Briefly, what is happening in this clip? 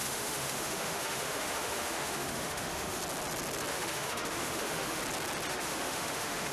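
Camera helicopter heard from on board: a steady, loud rush of turbine and rotor noise with a low hum and a rapid pulsing beat from the blades.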